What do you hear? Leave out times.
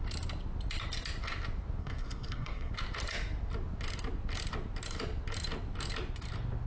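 Hand ratchet clicking in short, cramped swings as bolts are run in, only about one click per swing.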